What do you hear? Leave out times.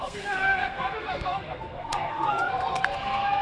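Several voices shouting and calling to one another across an outdoor football pitch, overlapping.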